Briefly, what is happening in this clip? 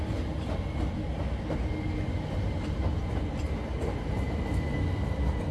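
Chicago 'L' Red Line rapid-transit train running.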